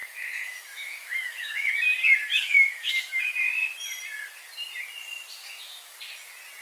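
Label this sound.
bird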